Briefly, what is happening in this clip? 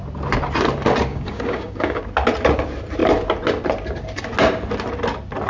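A plastic action figure being worked out of its packaging tray and wire twist-ties by hand: irregular clicks, taps and light rattling of plastic.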